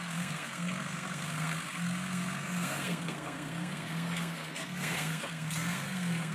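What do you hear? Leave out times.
Willys flat-fender jeep engine working under load as it crawls up a steep rock ledge.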